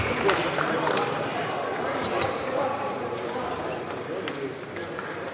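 Murmur of voices in a large sports hall, with occasional sharp clicks of table tennis balls.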